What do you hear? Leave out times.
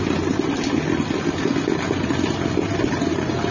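Water pouring steadily in a thin stream into a concrete tank, a continuous splashing that does not let up.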